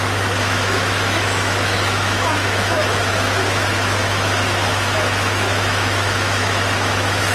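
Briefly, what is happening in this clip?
Steady low drone of a fire engine's motor running to drive its water pump, over a constant hiss.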